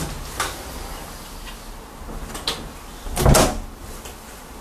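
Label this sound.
sliding door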